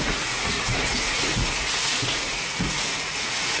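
Thin plastic bag crinkling and rustling as it is handled and pulled on over the head, with a few soft footfalls, over a steady hiss.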